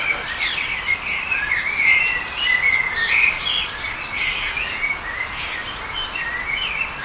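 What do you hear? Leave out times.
Small garden birds singing, many short chirps and quick warbling phrases overlapping.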